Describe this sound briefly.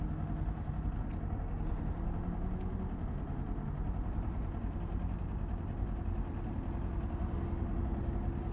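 Kawasaki Z400's 399 cc parallel-twin engine running at a steady cruise.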